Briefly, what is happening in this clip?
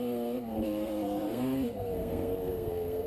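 1989 Honda CR250R's two-stroke single-cylinder engine revving hard under racing throttle, its pitch dropping and climbing again several times through a corner.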